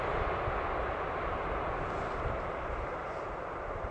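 Airbus A340-300's four CFM56 turbofan engines at takeoff thrust, a steady jet roar with a deep rumble that slowly fades as the aircraft climbs away.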